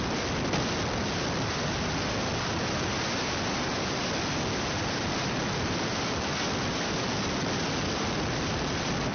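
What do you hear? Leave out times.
Loud, steady rush of wind buffeting the microphone, with water and the running Sea-Doo RXT-X personal watercraft underneath, at full speed around 67 mph.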